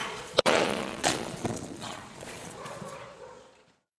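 Belgian Malinois sprinting across arena sand, its paws thumping, after a short pitched call at the start. A sharp click about half a second in; the sound fades away near the end.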